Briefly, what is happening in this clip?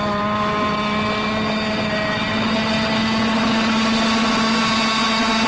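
Nitro glow-fuel model engine of a radio-controlled PT boat running at speed on the water, a steady engine note whose pitch wavers only slightly.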